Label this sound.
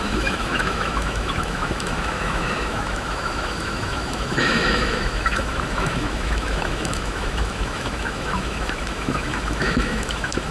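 scuba bubbles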